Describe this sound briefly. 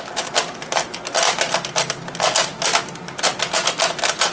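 FII 3x3 speedcube, lubricated with shock oil, being turned fast in one hand: rapid runs of plastic clicking and clacking from its layers, in bursts with short pauses.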